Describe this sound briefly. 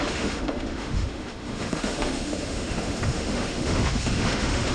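Riding noise from a Norco Torrent steel hardtail mountain bike on a dirt singletrack: wind buffeting the action-camera microphone and tyres rolling on dirt, with scattered clicks and knocks of the bike rattling over bumps.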